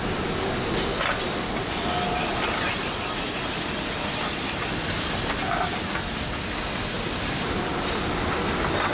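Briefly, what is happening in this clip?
Factory coating-line noise: a roller conveyor and machinery running with a few light metal knocks as pans are handled.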